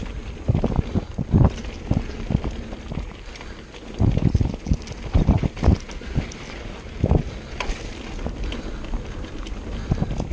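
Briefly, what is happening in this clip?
Mountain bike riding fast down dirt singletrack.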